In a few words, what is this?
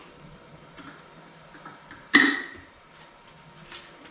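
milling machine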